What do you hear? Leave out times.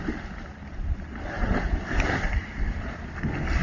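Red Spouter mud pot's steam vent hissing in irregular surges, with a low wind rumble on the microphone.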